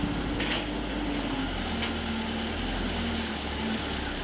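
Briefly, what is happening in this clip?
Hitachi excavator's diesel engine running under hydraulic load while digging and loading clay.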